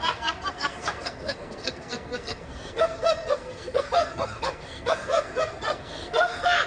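A man laughing over and over: runs of quick, repeated ha-ha pulses, several runs with short breaks between them.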